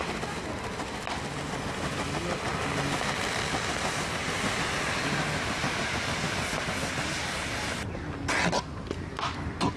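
Steady rustling hiss of flour pouring from a plastic bag into water in an aluminium pan, stopping about seven and a half seconds in. A few sharp knocks and scrapes of a spoon against the metal pan follow as the flour and water are stirred.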